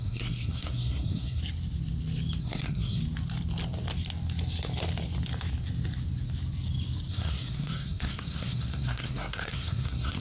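Thin clear plastic sheet and a plastic jar and lid handled close by, giving many short crinkles and clicks. Under them, insects keep up a steady high-pitched drone.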